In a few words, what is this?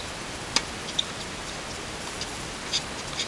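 tennis racket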